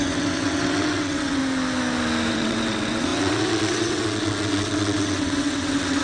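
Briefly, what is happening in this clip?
Brushless motors and 5-inch propellers of an FPV quadcopter, heard through its onboard camera: a steady whine whose pitch keeps sliding up and down as the throttle changes. Wind rushes over the microphone underneath.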